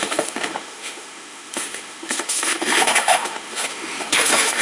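A cardboard box being turned over and handled in the hands: fingers rubbing and scraping on the card with small knocks, busiest in the middle and with a sharper knock about four seconds in.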